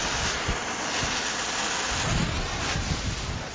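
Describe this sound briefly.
Lit firecracker fuse hissing steadily as it burns.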